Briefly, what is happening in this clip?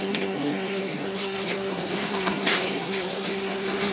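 An automatic blister packaging machine running: a steady electric motor hum.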